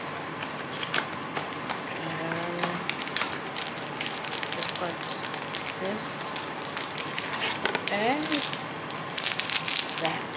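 Packaging of a brownie-mix kit being opened and handled: a cardboard box and a plastic pouch crinkling and crackling in quick irregular bursts, busiest in the second half.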